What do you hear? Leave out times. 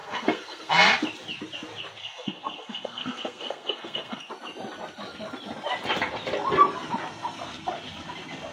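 Chickens clucking among a mixed flock of geese and ducks crowding a feed bowl.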